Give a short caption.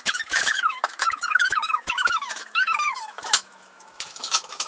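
Bottles and kitchenware clinking and knocking as they are handled and set down on a counter.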